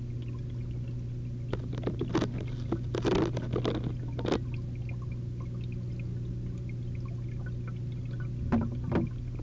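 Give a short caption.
Aquarium filter running: a steady low electric hum with water pouring and trickling.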